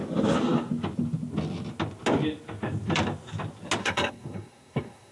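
Tape being pulled off a roll and pressed along the edge of a race car's plexiglass rear window: a series of short rips and taps, the sharpest about two seconds in and a quick cluster around four seconds.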